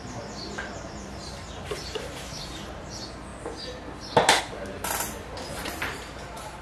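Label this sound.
clicks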